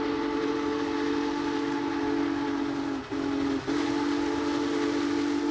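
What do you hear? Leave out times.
Union Pacific Big Boy 4014 approaching, its steam whistle sounding long blasts that grow steadily louder as the train nears.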